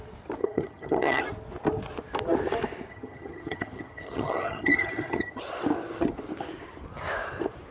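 Footsteps crunching and scuffing through playground wood-chip mulch, irregular and uneven, with the knocks of a handheld phone being moved about.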